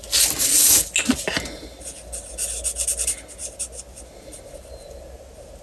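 Alcohol marker tip stroking across cardstock while colouring, with faint scratchy strokes. A brief louder rustle comes about half a second in, followed by a couple of light clicks.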